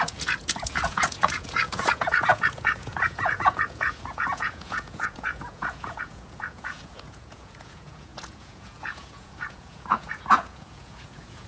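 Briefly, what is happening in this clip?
Pekin ducks quacking.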